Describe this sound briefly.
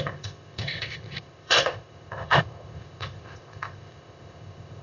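Sharp metallic clicks, clinks and knocks from small metal parts being handled and fitted together by hand. The sounds come singly and in short clusters, with quiet gaps between them.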